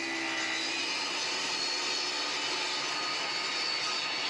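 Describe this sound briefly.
Craftsman table saw ripping a sheet of birch paneling, its blade running loud and rough through the wood.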